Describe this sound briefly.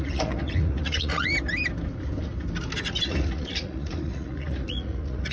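Budgerigars singing and calling: a continual chatter of short squawks, chirps and warbling notes.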